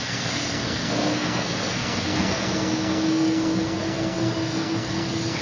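Steady mechanical drone of a running motor, its hum rising slightly in pitch, with one sharp click near the end.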